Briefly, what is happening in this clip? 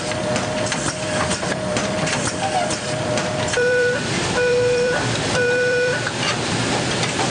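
Banknote processing machinery running with a steady mechanical clatter and rapid clicks.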